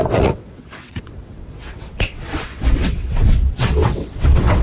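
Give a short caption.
Bedding being handled as a bed is made.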